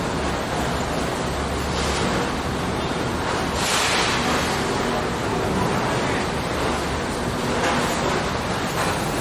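Steady factory machinery noise, an even hiss with a faint low hum, and a brief louder hiss about three and a half seconds in.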